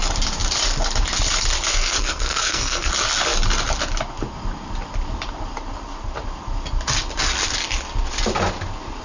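Foil wrapper of a Bowman Chrome trading card pack being torn open and crinkled for about four seconds, then two brief handling sounds a few seconds later.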